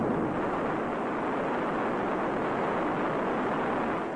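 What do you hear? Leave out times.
Eight-engine Saturn booster stage, its H-1 kerosene–liquid oxygen rocket engines firing together in a static test stand.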